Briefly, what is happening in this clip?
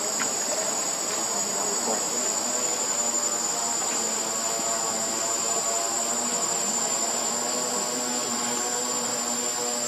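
Steady, high-pitched drone of a chorus of insects. A fainter, wavering hum sits lower down.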